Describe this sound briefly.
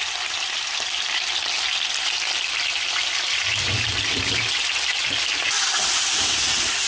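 Beef chuck roast searing in a pan of hot oil.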